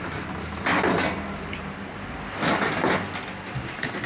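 Two short clattering knocks, each a quick double hit, about a second in and again about three seconds in, the sound of a household object or door being bumped or handled.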